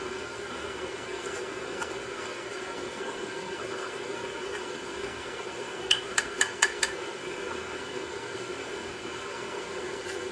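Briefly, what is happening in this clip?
A small metal pick working carbon out of the ports of a removed EGR valve.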